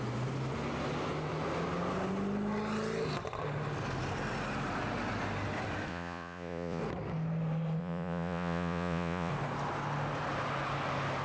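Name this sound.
car engine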